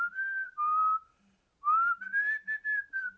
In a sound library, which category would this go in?
Sound effects > Human sounds and actions